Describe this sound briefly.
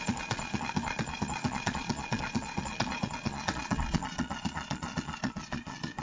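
The Wobble Dog 9003i hot-dog wobbling machine running, its crank disc and connecting arm swinging a clamped sausage back and forth with a fast, steady mechanical rattle and a faint whine.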